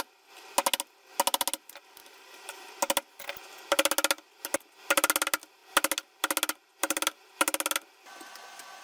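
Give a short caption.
Wooden mallet tapping a carving chisel into a pallet board to cut an outline.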